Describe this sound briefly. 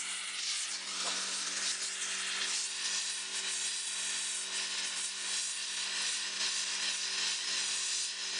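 Air-gas torch burning with a steady hissing rush as it heats a crucible of molten silver and a steel ingot mold, over a steady low hum.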